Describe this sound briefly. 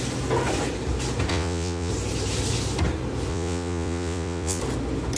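Kangkong (water spinach) being stripped by hand into a plastic basin: scattered small clicks and knocks.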